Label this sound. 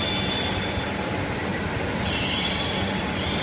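washing machine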